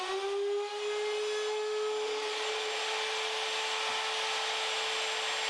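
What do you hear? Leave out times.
Mortising router's motor whining at a steady high pitch as its bit cuts the lock mortise in a door's edge.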